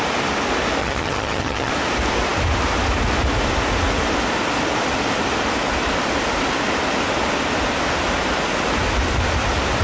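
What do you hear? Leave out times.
Steady rush of water from a small two-tier waterfall about seven metres high. A few brief low rumbles come and go over it.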